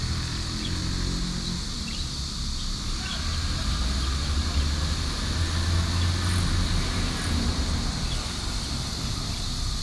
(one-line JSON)
{"title": "瑞發公園, Bade Dist., Taoyuan City - Hot weather", "date": "2017-08-13 11:11:00", "description": "traffic sound, in the Park, sound of birds, Cicada cry", "latitude": "24.93", "longitude": "121.30", "altitude": "148", "timezone": "Asia/Taipei"}